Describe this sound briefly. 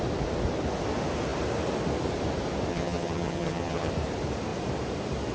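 Ocean surf breaking and washing up a sandy beach, a steady rush that swells louder a few times as waves come in.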